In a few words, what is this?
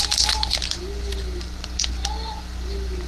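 card pack wrapper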